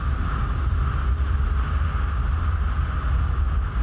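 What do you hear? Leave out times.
Heavy wind buffeting on a helmet camera at freeway speed, with a sportbike's inline-four engine running underneath, its pitch climbing slowly in long rises.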